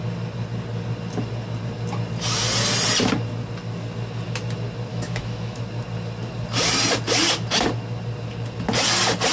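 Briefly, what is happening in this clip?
Power screwdriver driving screws in short runs.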